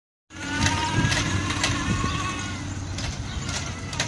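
Electric motor of a solar-powered reverse trike whining as it pulls away, the whine dropping slightly in pitch and fading after a couple of seconds. Footsteps on the concrete sidewalk click about twice a second.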